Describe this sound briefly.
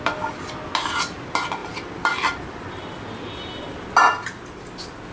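A steel spoon scraping boiled potato from one stainless steel bowl into another.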